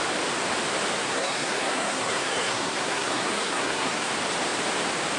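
Waterfall pouring down a sloping rock face into a plunge pool, heard close up as a steady, even rushing of water.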